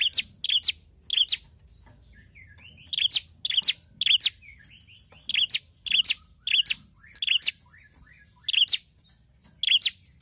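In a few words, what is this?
tailorbird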